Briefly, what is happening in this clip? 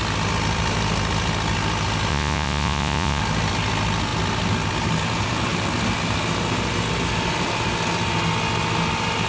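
John Deere tractor engine running steadily under load while chopping cornstalks, with a steady whine above the engine's drone.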